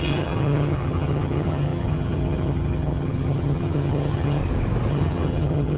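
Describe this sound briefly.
Small gas-powered automatic scooter being ridden through town traffic: steady engine and road noise, with other vehicles around.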